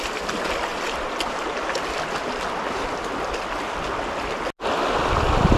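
River water rushing steadily over a riffle, an even wash. It cuts out for an instant about four and a half seconds in and comes back louder and deeper.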